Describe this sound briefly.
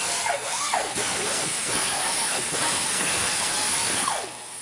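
Pneumatic die grinder with an abrasive brush scrubbing rust off a rear wheel hub.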